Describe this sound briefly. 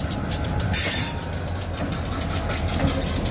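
An EMD GP40 diesel locomotive, trailed by an SW1500 switcher, approaches slowly and passes close by. The engine throbs steadily and grows louder as the locomotives near.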